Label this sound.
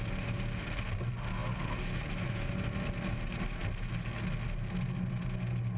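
car engine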